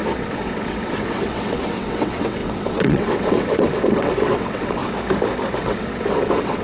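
Cloth rubbing on a leather shoe as a cream cleaner-conditioner is worked into the leather. About two and a half seconds in there is a sharp knock as the shoe is set down on the table, followed by more soft rubbing and a few light taps.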